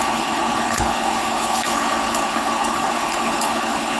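A sharp click about a second in, then a few faint ticks, over a steady electrical hum: small tools and parts being handled on a workbench.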